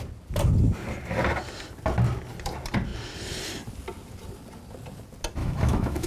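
Light clicks and knocks of metal and plastic parts being handled as a Macintosh Plus's logic board is slid back onto its chassis runners and the case is fitted back on, with one sharper knock a little after two seconds and a brief scraping slide just after three seconds.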